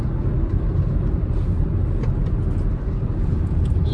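A car driving along a highway: a steady, loud low rumble of engine and road noise.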